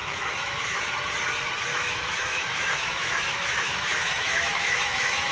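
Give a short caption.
Racing-modified Roomba driven by planetary gearmotors running across a concrete floor: a motor and gear whine that glides up and down in pitch as it speeds up, slows and turns, over the rumble of its wheels rolling on the concrete.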